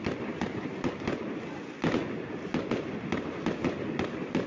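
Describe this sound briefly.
Aerial fireworks display at close range.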